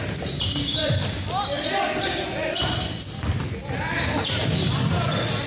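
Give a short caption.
Basketball game in a gymnasium: a ball bouncing on the hardwood floor and indistinct shouts of players and spectators, echoing in the large hall.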